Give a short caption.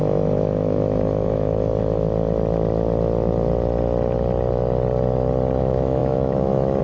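Vespa scooter engine running while riding.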